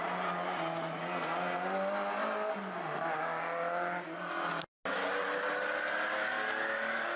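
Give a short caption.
Rally car engine running hard.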